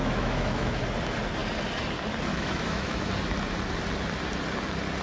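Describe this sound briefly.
Steady wash of rain and a swollen river rushing past in flood.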